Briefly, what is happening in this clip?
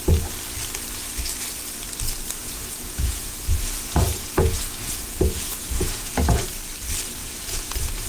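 Diced onions and sliced salami sizzling in a nonstick frying pan, with a wooden spoon knocking and scraping against the pan as they are stirred.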